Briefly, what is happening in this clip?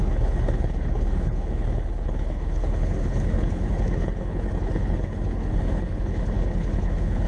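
Cessna 172N's four-cylinder Lycoming O-320 engine running steadily at low power on the ground, heard from inside the cockpit as an even, deep drone.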